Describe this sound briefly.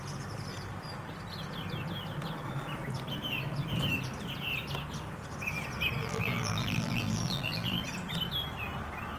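Birds chirping over a low rumbling background noise.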